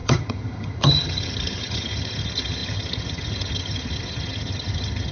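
Tuned Abu Garcia Ambassadeur 2500C baitcasting reel: two sharp clicks as the free-spool is engaged and the spool is set going, the second the louder, then the spool spinning freely with a steady faint whir on SiC bearings, brakes removed and oil cut to a minimum for the least friction.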